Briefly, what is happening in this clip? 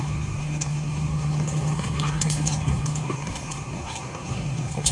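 Puppies scuffling on a wooden deck.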